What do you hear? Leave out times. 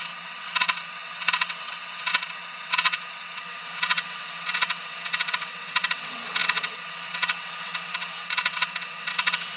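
Drill press spinning a wire wheel with a small steel part held against it.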